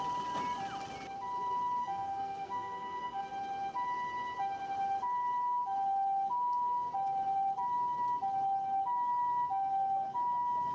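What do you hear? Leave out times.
A helicopter running steadily with a high whine.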